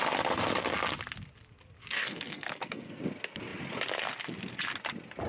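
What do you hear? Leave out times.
A car tyre rolls over and crushes objects on asphalt, with several bouts of loud cracking, snapping and crunching. Among them, a bundle of dry spaghetti snaps under the tyre and eggs crack.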